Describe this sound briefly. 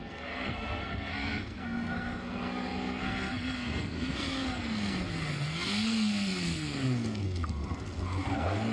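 Peugeot 306 rally car's four-cylinder engine revving hard, its pitch climbing through upshifts and dropping sharply as it brakes and downshifts for corners, with tyres skidding on the loose surface. Several passes are cut together, so the engine note changes abruptly a few times.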